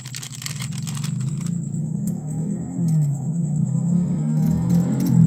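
Plastic wrapping crinkling for the first couple of seconds. A low motor-vehicle engine rumble then grows steadily louder.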